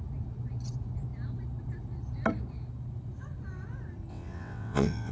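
A thrown knife strikes the target with a single sharp thunk about halfway through, over a faint steady low hum. A second short click with a brief ring follows near the end.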